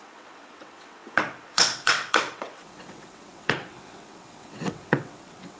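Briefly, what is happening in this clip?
Hand chisel paring and scraping end grain inside the throat of a wooden Japanese plane block (kanna dai).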